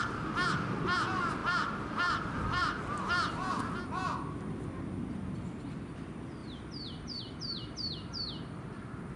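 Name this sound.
crow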